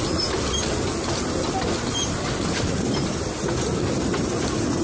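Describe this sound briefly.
Narrow-gauge steam locomotive running along the track, heard from the footplate side: a steady rumble of wheels and running gear, with irregular clicks over the rail joints and brief high metallic squeaks.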